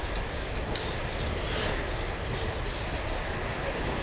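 Wind rumbling across the microphone of a camera on a moving fixed-gear bicycle, mixed with road and traffic noise, with two light clicks in the first second.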